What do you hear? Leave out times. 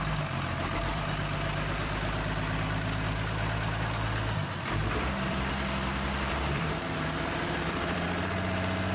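Ex-combine-harvester six-cylinder Ford diesel engine running on a stand, mostly at a steady idle.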